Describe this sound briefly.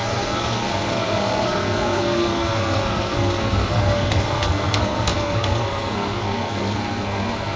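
Siemens Siwamat iQ washing machine running.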